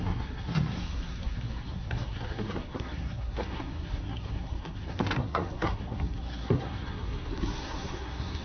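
Yamaha 250 outboard motor running steadily as the boat cruises, a low rumble under wind rushing across the microphone, with a few sharp knocks about five to seven seconds in.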